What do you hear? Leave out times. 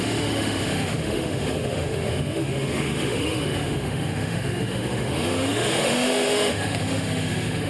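Dirt modified race car's V8 engine at racing speed, heard from inside the cockpit.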